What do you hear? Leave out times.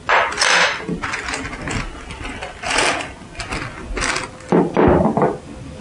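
Plastic zipper storage bag crinkling and rustling as it is handled and chopped squash is tipped into it from a glass cup.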